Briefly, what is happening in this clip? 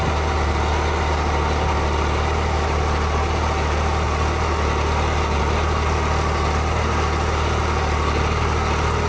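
New Holland 3630 TX tractor's three-cylinder diesel engine running steadily under load in first gear, pulling a cultivator through dry soil. It grows a little louder as the tractor comes closer.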